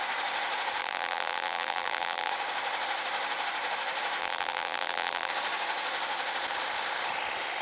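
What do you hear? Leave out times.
A Wells-Index vertical milling machine running an end mill down into a steel part to cut a slot.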